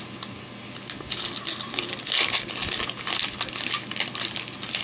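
Foil wrapper of a Topps UFC trading-card pack crinkling and tearing as it is handled and ripped open, in a quick, irregular run of sharp crackles that is loudest about two seconds in.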